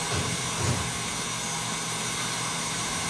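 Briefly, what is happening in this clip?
KitchenAid Artisan stand mixer running steadily with a motor hum and whine, beating eggs, sugar, yogurt and oil into a pale foam for a cake batter.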